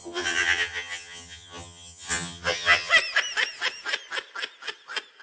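A person laughing in a long run of quick, high, repeated snickering bursts, about five a second, that grows fainter toward the end.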